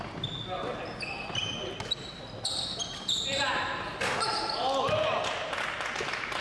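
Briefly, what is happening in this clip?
Basketball game on a hardwood court: the ball bouncing, with short high sneaker squeaks on the floor and players calling out to each other.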